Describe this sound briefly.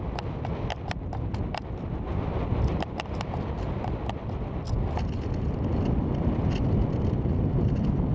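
Wind buffeting a GoPro's microphone at the top of a sailboat's mast: a loud, steady rumble.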